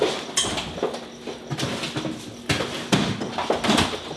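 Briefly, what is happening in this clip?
An orange plastic spatula stirring and scraping cooked bulgur in a black nonstick electric skillet: irregular scrapes and knocks of the spatula against the pan.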